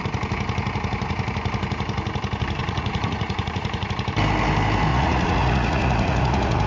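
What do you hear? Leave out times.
Mahindra Arjun 555 DI tractor's four-cylinder diesel engine running steadily under load while driving an 8-foot Fieldking rotavator through the soil.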